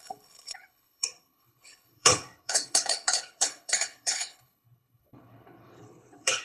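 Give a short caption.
Stainless-steel vessel clinking and knocking against a metal cooking pot as cooked green gram is tipped in. A few light clinks come first.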